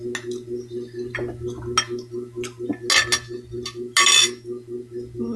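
Metal spoon clinking and scraping against a plate and glass sauce bowls: a few short, sharp clinks, the loudest and longest scrape about four seconds in, over a steady low pulsing hum.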